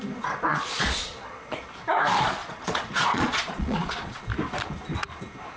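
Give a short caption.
Two dogs play-fighting.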